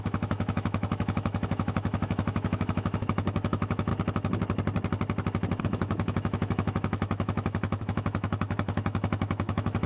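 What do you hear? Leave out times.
Yamaha XT600's single-cylinder four-stroke engine idling through a Dominator aftermarket exhaust, a steady rapid beat of exhaust pulses.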